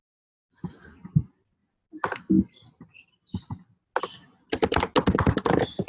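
Typing on a computer keyboard: a few scattered keystrokes, then a quick run of about a dozen keys near the end.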